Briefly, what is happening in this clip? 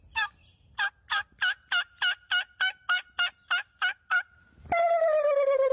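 Wild turkey calling.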